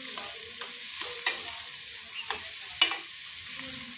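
Onions sizzling as they fry in a steel pan while a steel ladle stirs and scrapes through them, with three sharp clinks of the ladle against the pan.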